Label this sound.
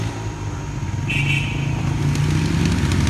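dirt bike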